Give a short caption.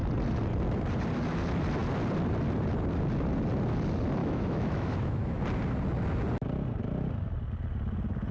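Single-cylinder four-stroke motocross bike engines, a Yamaha YZ450F and a KTM 350 SX-F, running hard at speed, heard close from on the bike. The engine note rises and falls with the throttle.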